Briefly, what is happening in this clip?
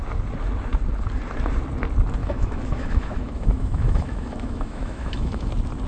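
Mountain bike ridden over rough ground: a steady rumble with many scattered clicks and rattles as it goes over bumps, and wind buffeting the microphone.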